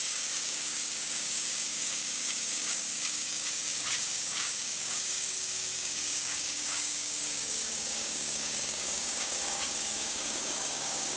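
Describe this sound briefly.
Compressed-air blower at about 80 PSI hissing steadily as it blows sanding dust off a wooden table top.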